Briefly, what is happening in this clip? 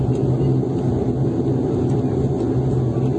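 Airliner on its takeoff roll, heard from inside the cabin: the engines at takeoff power and the main-gear tyres rumbling on the runway, a loud, steady, low roar.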